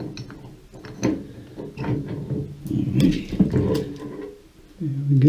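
An old brass shower valve stem being turned out of its threaded fitting in the wall by hand and pulled free, with small metallic clicks and scrapes. A man makes a brief vocal sound near the end.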